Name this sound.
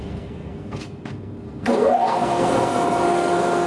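hydraulic press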